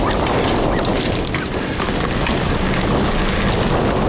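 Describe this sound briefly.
Wind buffeting a GoPro action camera's microphone while riding a mountain bike over a trail.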